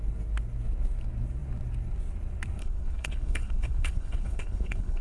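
Car's road and engine noise heard inside the cabin while driving: a steady low rumble. A series of sharp clicks comes mostly in the second half.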